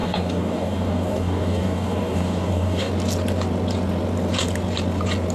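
Pomegranate being pried apart by gloved hands: scattered small crackles and clicks as the peel splits and the seeds tear loose, with one sharper click about four and a half seconds in, over a steady low hum.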